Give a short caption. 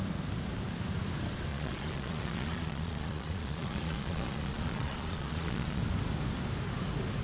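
Steady road and engine noise from riding a motorcycle through street traffic, among other small motorbikes and scooters.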